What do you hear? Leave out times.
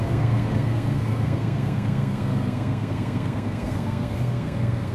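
Diesel engine of a 1994 Mercedes-Benz O 405 G articulated bus running: a steady low drone, with a faint whine that slowly rises and falls.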